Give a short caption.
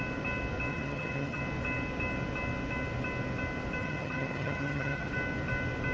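A long Union Pacific coal train's loaded hopper cars rolling past: a steady rumble of wheels on rail, with several high-pitched tones held steady throughout.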